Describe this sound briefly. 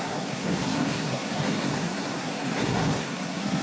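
Grand Geyser erupting: a steady rush of spouting and falling water and venting steam, swelling a little now and then.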